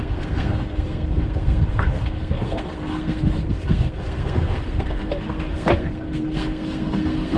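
Wind on the microphone and choppy sea water slapping against a boat's hull, with a few sharper slaps, the strongest about five and a half seconds in, over a faint steady hum.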